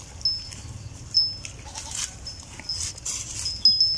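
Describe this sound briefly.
Goats grazing.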